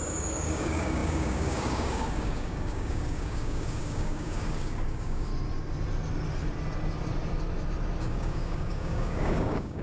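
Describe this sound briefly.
Heavy diesel trucks running on the road, the steady engine drone and road rumble of loaded self-loader trucks.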